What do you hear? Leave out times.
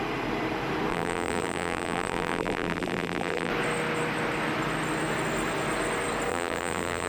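JR Kyushu KiHa 31 diesel railcar pulling into the station, its engine and running noise growing louder as it comes alongside.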